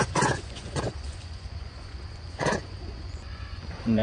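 Short, harsh calls from a macaque: two at the start, another about a second in and one near three seconds.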